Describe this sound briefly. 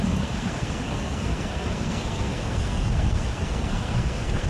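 Wind blowing hard over the microphone.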